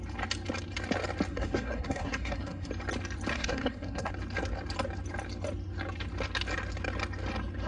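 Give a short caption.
A dog's metal collar tags jingling faintly, with scattered small clinks.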